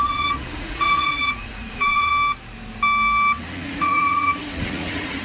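Wheel loader's reversing alarm beeping five times, about once a second, over the loader's engine running, as the machine backs up.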